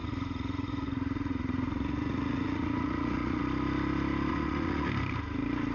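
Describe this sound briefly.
Engine of a handlebar-steered vehicle under way on the road. It climbs in pitch and loudness, with about five brief dips and drops in pitch, as at gear changes.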